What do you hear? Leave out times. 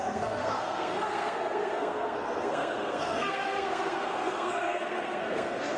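Indoor futsal game: the ball being kicked and bouncing on the hardwood court, under a steady din of players' shouts and voices echoing around a large sports hall.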